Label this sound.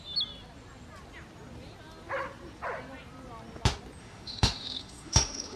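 basketball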